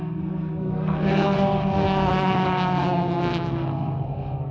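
Propeller-driven aerobatic planes flying past in formation: their engine drone swells about a second in, stays loud for a couple of seconds while its pitch slides slightly lower, then fades.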